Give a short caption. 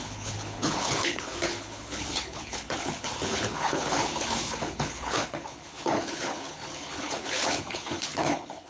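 Cardboard carton and cardboard packing inserts being handled and pulled apart: irregular rustling, scraping and knocks.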